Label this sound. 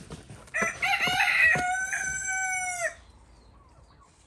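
rooster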